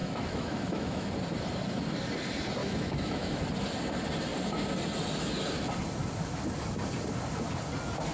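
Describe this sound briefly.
Steam-hauled passenger train heard from a carriage window.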